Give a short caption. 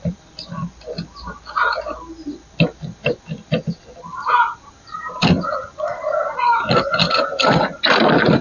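Small clicks and taps of a hand mixer's motor assembly and plastic housing being handled.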